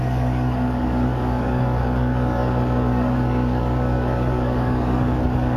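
Motorboat engine running at a steady speed, an even low drone, with water rushing past the hull.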